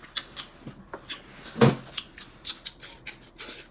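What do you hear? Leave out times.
Eating sounds: chopsticks clicking and scraping against porcelain bowls, with mouth noises of noodles being eaten.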